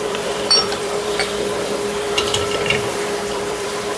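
Light metal clinks and knocks as a piston is worked into its bore in a Farmall Touch Control housing: one sharp clink under a second in, then a few lighter ones. A steady hum runs underneath.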